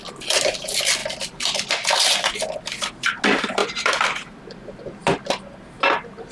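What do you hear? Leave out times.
Clear acrylic card case being handled and opened.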